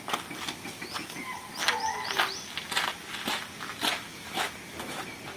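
Footsteps on a dirt floor, irregular soft steps about every half second, with a few short bird chirps in the background.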